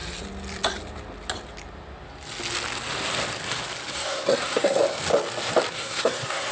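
Breadcrumbs crunching and rustling as an egg-dipped chicken cordon bleu roll is rolled and pressed in them, with a few sharper crunches in the second half. There is a single sharp click about half a second in.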